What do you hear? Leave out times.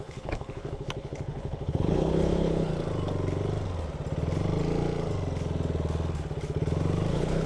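KTM Duke motorcycle's single-cylinder engine running while riding, its pitch rising and falling with the throttle.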